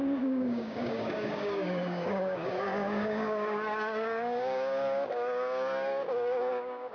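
Lola FA99 single-seater hillclimb race car accelerating hard past at full throttle. The engine note climbs, then drops sharply at each of several upshifts.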